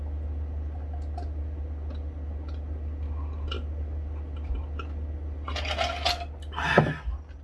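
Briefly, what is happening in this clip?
Drinking ice water from glass mugs: quiet sips and faint clinks of ice and glass over a steady low hum.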